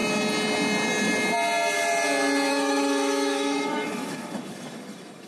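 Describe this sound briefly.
Diesel locomotive horn held in one long steady blast as the train rolls past.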